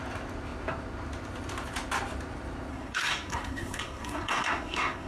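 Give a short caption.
Hard plastic rifle parts and tools clicking and knocking as a replica pulse rifle is taken apart.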